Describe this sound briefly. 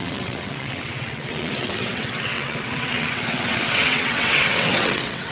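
Road traffic: vehicle engines and tyre noise.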